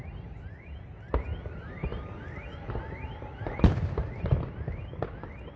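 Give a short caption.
A fireworks display: aerial shells go off with several loud bangs.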